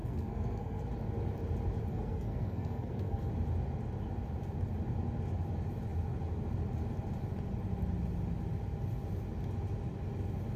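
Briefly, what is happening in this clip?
Cabin sound of an ADL Enviro 400 Hybrid diesel-electric double-decker bus on the move.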